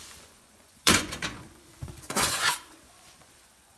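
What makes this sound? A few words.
dishwasher filter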